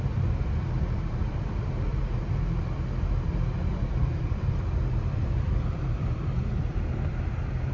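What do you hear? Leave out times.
A car driving, heard from inside the cabin: a steady low rumble of engine and road noise.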